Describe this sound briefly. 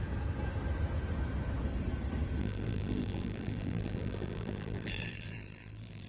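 Freight train passing close by: steel wheels rolling over the rails with wheel squeal.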